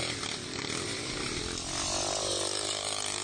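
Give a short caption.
Off-road motorcycle engine revving hard in surges.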